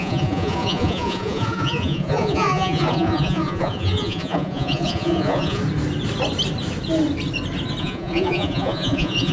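Young Aseel–desi mix chickens clucking and peeping: a dense run of short high peeps over lower, scattered clucks, with a steady low hum underneath.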